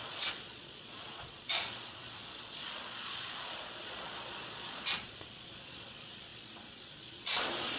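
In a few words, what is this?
spray foam gun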